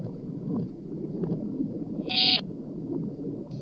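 Garbled, choppy audio from a reversed, remixed sound bank: a continuous jumble of chopped low-pitched fragments, with a brief high-pitched burst about two and a half seconds in and another starting near the end.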